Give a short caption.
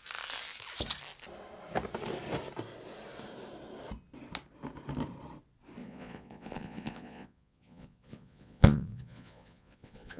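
Product packaging handled close to the microphone: wrapping crinkling and tearing.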